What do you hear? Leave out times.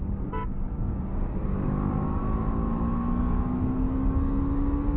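BMW G 310 R's single-cylinder engine pulled hard at full throttle, its pitch climbing and dropping back at each upshift as the bike accelerates to about 120 km/h, under heavy wind rush.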